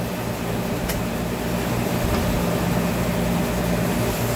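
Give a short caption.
Steady hum of a large electric fan running.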